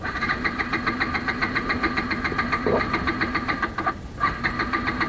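Bajaj Pulsar NS200's electric starter cranking its single-cylinder engine with an even, rapid pulsing of about five beats a second. It cranks for about four seconds, pauses briefly, then cranks again without the engine catching: the bike's hard-starting problem after a full tank of petrol.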